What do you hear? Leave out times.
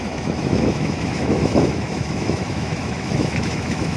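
Wind buffeting the microphone in irregular gusts, over a steady drone from the boat.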